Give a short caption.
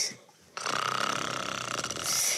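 A man asleep on his back snoring.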